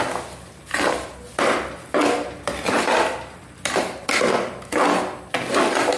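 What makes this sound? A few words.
ladle stirring pot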